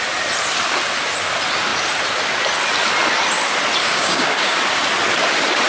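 Steady rustling outdoor wind noise, with short high bird chirps about once a second, fading out after the first four seconds.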